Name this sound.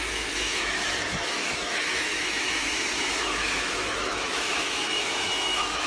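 hair dryer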